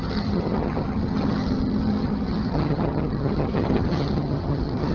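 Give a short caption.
A sailing yacht's engine running steadily as a low hum, with wind buffeting the microphone and water washing past the hull.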